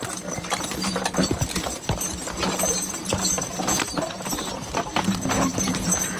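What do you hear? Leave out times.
A pair of draft horses walking, their hooves clopping irregularly on a dirt trail as they pull a wheeled logging cart with logs dragging behind, along with the clatter of the cart and harness.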